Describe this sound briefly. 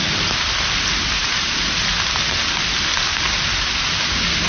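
Pouring rain: a steady hiss of falling drops, with scattered sharper drop hits.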